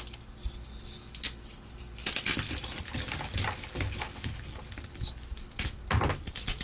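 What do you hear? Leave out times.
Black charcoal chalk blocks, dusted with glitter, being pressed and crumbled by hand in a bowl: dry crunching and crackling, with a few sharper cracks as pieces snap off.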